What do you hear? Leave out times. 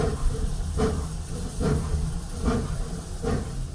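Replica 4-4-0 steam locomotive chuffing past at slow speed.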